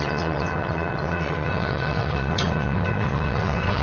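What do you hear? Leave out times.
Railroad crossing bell ringing steadily as a diesel locomotive approaches the crossing.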